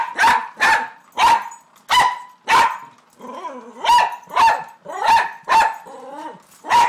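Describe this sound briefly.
Toy fox terrier barking at a Hexbug Nano.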